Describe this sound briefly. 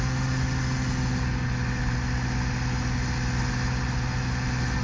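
Ultralight trike's 40-horsepower Japanese engine running steadily in flight, one even engine note with a steady rush of noise over it.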